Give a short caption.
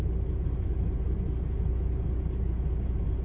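Steady low rumble of a semi truck's diesel engine idling close by.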